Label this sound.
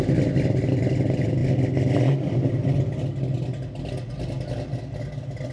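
car engine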